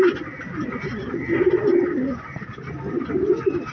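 Domestic pigeons cooing softly, several low wavering coos coming and going.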